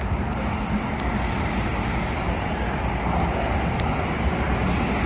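Steady background noise of an outdoor railway station with no train at the platform: a low, even city rumble, with a few faint ticks.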